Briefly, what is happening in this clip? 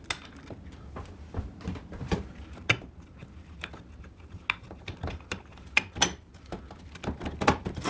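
Metal engine parts clinking, tapping and scraping against the aluminium crankcase of a Riga 12 engine as it is assembled by hand.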